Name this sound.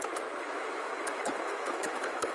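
keyboard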